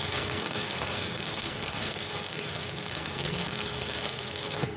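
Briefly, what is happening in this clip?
Stick (SMAW) welding arc from an ES1200 120-amp inverter welder burning a 4 mm electrode.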